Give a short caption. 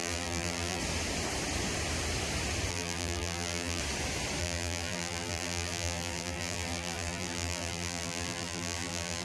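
Steady rush of fountain jets spraying and splashing into their basins.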